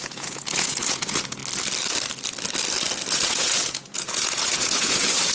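Clear plastic bag crinkling as it is handled and opened, an irregular crackling that is loudest in the second half.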